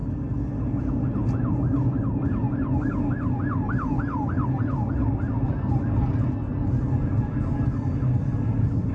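Police car siren in a fast yelp, about three rising-and-falling wails a second, swelling louder and then fading away, heard from inside a moving car over steady road noise.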